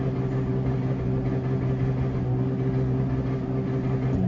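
Suzuki Jimny's engine free-revved while parked, held steady at high revs near its 8000 rpm maximum, then the revs fall away as the throttle is released near the end.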